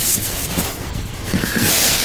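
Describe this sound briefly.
Soft rustling and a couple of faint bumps as a person shifts her body and clothing on a yoga mat, lowering herself from sitting to lying on her belly.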